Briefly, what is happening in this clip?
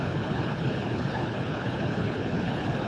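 The Swat River in flash flood, its muddy torrent rushing with a steady, unbroken noise.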